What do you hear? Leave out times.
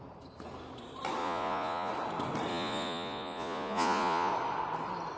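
Frontenis rallies: a rubber ball struck by strung rackets and smacking off the front wall, each hit ringing on in a large echoing hall.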